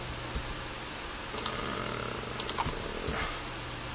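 A handful of computer keyboard key presses, sparse and clustered around the middle, over a faint steady low hum.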